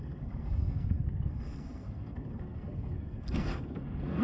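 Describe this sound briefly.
Wind and water noise around a kayak, broken by a few sharp handling clicks and knocks.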